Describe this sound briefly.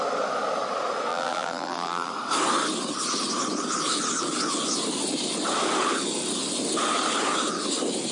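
IdealGas 171725 propane weed torch burning with a steady rushing hiss.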